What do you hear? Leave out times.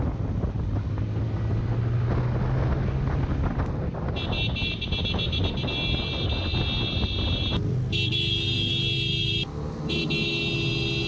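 Motorcycle engine cruising steadily at road speed, with wind on the microphone.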